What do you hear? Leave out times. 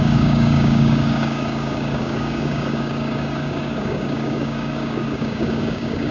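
Tracmaster 740 two-wheel tractor engine running steadily while its 75 cm power harrow works the soil.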